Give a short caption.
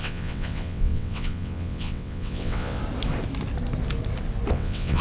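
Cardboard and paper packaging rustling and scraping as it is handled and pulled.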